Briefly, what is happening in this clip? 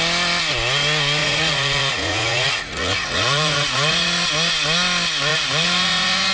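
Two-stroke gas chainsaw running at full throttle while cutting into an oak trunk.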